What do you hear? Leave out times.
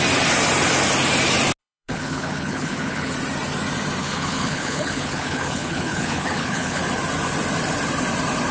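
Kartar Crop Cruiser combine harvester running steadily at work in a wheat field: a continuous drone of its engine together with the noise of the cutting and threshing machinery.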